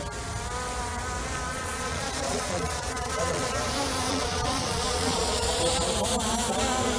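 Quadcopter drone propellers buzzing with a steady, slightly wavering whine as the drone descends, growing gradually louder as it comes down.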